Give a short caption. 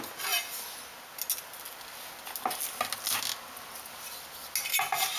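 Kitchen handling sounds on a plastic cutting board: scattered knocks, taps and light clatter as things are picked up and set down.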